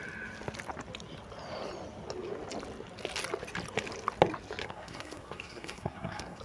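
Eating by hand: fingers squeezing and gathering cooked noodles on a steel plate, with chewing from a full mouth. Scattered small clicks run throughout, with one sharper knock about four seconds in.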